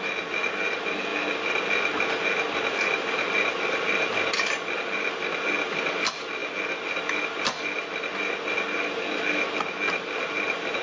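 Drill press spindle running steadily with a high, even whine, turning a countersink that rough-chamfers a bolt hole in an aluminum part. A few light clicks are heard along the way.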